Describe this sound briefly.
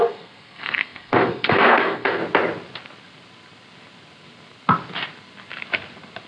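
Hammer knocking moulding sand off a freshly cast brass seven-armed candlestick in its sand mould: a long run of rapid knocks and rattles.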